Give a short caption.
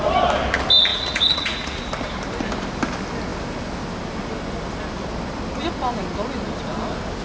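Footballers' scattered shouts and calls during play.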